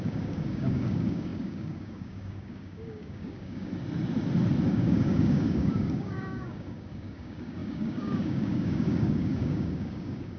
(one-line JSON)
{"title": "Newtons Cove, Weymouth, Dorset, UK - Sitting on steps leading down to Newtons Cove", "date": "2012-05-16 09:34:00", "latitude": "50.60", "longitude": "-2.45", "altitude": "5", "timezone": "Europe/London"}